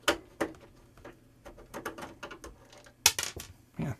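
A run of small, sharp clicks and taps as a screwdriver and a loose screw knock against the plastic back panel of a Power Macintosh all-in-one computer, the loudest about three seconds in.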